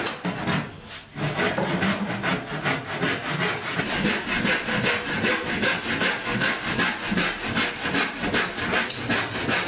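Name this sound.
hand tool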